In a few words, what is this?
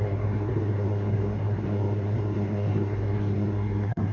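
hum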